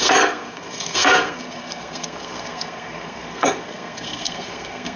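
Kitchen knife cutting through apple pieces and striking the cutting board: three sharp chops, the first two about a second apart and the third some two seconds later.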